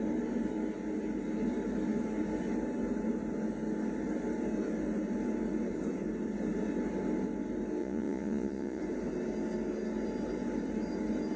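Heavy diesel engines of large mining bulldozers and a haul truck running in a steady drone, unchanging throughout.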